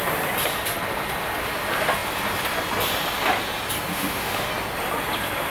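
Automated stator bolt assembly machine running through its cycle: a steady mechanical hum with a few sharp, irregular clacks.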